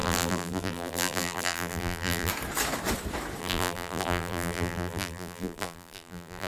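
Room and shelving shaking in a strong earthquake: shelves, stacked boxes and objects rattling and knocking over a low rumble, with many short clattering knocks throughout.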